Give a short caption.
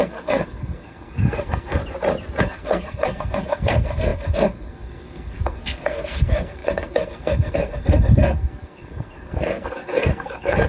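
Small violin-maker's finger plane shaving the arch of a violin plate in quick, short strokes: a dense rasping run broken by a few brief pauses, as high spots in the lower bout are smoothed out.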